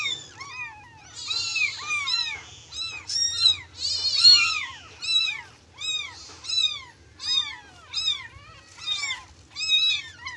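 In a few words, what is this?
kitten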